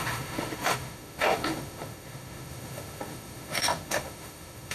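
Light metallic clicks and clinks, about six spread over five seconds, of a long metal tool knocking against the swingarm and jackshaft parts as they are worked into line. One clink just before 4 s rings briefly.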